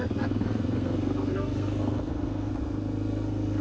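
Honda XR400 dirt bike's single-cylinder four-stroke engine running at a steady pitch while being ridden, with voices over it.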